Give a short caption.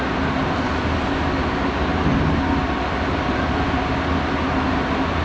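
Mitsubishi pallet-type inclined moving walkway (Auto Slope) running.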